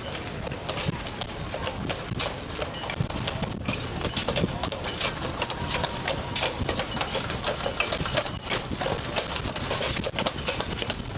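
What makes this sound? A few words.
horse hooves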